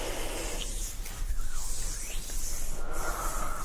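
A woman's soft, breathy whispering and breaths close to the microphones.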